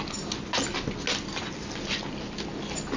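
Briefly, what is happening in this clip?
Eating sounds at a table: a scattered handful of short clicks and mouth smacks from people chewing and handling their dishes.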